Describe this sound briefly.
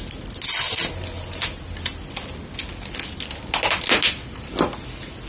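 Irregular rustling and crackling with scattered sharp clicks.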